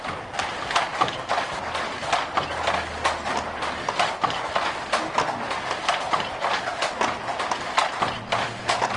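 Wooden handloom clacking as it is worked: a stream of quick, uneven clicks and knocks, a few each second.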